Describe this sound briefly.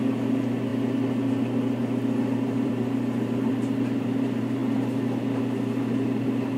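A steady low hum, as from a running appliance or fan, with a few faint clicks.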